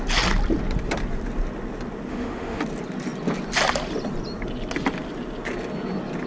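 Oars of a small rowing boat pulling through pond water: two splashing strokes about three and a half seconds apart, with faint knocks from the oars in between.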